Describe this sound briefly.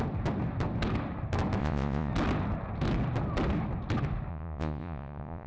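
Aerial firework shells bursting overhead in quick succession.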